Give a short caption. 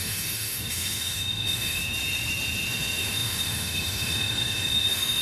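Double-stack intermodal freight train's well cars rolling past with a low rumble.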